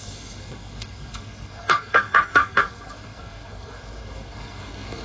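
A quick run of five sharp metallic knocks about two seconds in: a small metal spreader tapping on a flat iron griddle (tawa) while spreading chocolate over a thin regag flatbread. A steady low hum runs underneath.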